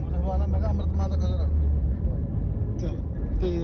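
Low, steady rumble of a car driving, heard from inside the cabin, strongest in the first two seconds, with voices over it.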